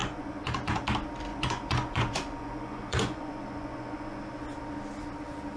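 Computer keyboard keys being typed, about eight quick keystrokes, then one louder keystroke a little after two and a half seconds in. A steady hum runs underneath.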